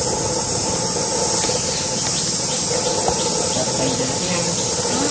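A steady, high-pitched insect chorus that runs without a break.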